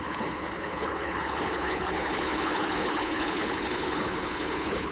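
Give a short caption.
WM-15A motorised rail trolley passing close by.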